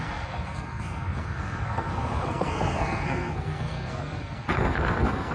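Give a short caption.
Wind rumbling on a handheld phone's microphone.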